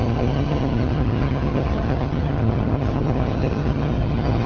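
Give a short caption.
Autorack freight cars rolling past: a steady noise of steel wheels running on the rails, with scattered brief high-pitched wheel squeals.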